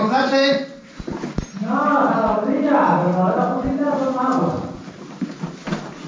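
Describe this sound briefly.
Indistinct talk from several people, quieter than the nearby speech, in two stretches, with a few faint knocks between.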